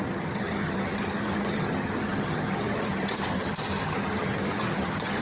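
Straight hand snips cutting thin sheet metal: a few faint ticks, then a quick cluster of sharp metallic clicks a little past halfway, the last one the loudest, as the blades close through the sheet.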